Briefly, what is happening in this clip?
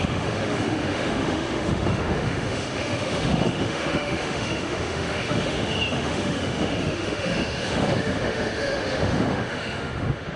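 Freight train rolling past close by.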